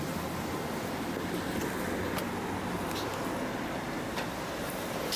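Steady road-traffic and engine noise, with a few short knocks scattered through it and a louder knock near the end.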